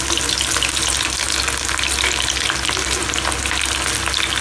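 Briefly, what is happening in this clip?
Hot oil in a kadai sizzling and crackling as handfuls of gram-flour-coated ivy gourd (tindora) pakoda mixture are dropped in to deep-fry.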